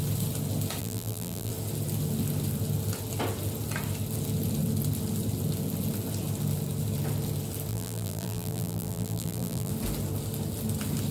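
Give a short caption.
Hollowed tomato halves sizzling in a frying pan as an egg mixture is spooned into them, with scattered light clinks of a metal spoon against a ceramic bowl. A steady low hum runs underneath.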